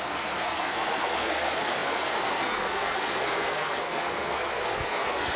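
Shallow mountain trout stream running over a rocky riffle: a steady rush of water, with a few low bumps near the end.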